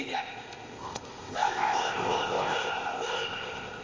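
A single sharp thud about a second in as a weightlifter drives a loaded barbell overhead in a split jerk and lands on the platform, followed by voices shouting and cheering in the arena.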